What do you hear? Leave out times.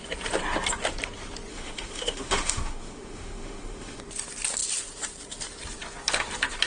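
Irregular small clicks, taps and rattles of plastic and metal as a case fan is lifted out of a small PC case and remounted, with cables being moved around, over a faint steady hum.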